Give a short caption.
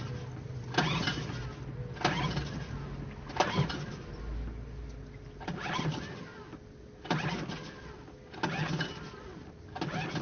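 Suzuki DF2.5 four-stroke outboard being pull-started again and again, the recoil starter cord rasping as it cranks the engine.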